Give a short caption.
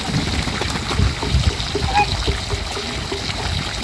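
Water running steadily from a garden hose into a shallow muddy puddle, with Muscovy ducks dabbling and splashing in it: a continuous pouring trickle over many small soft ticks, and a brief high chirp now and then.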